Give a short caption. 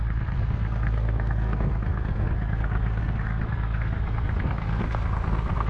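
Steady low drone of a fishing boat's engine running, with sea water washing against the hull and small knocks from the rods and gear on deck.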